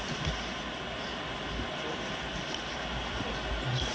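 Steady hiss and low rumble of an old camcorder's room sound in a quiet hall, with a few faint short clicks.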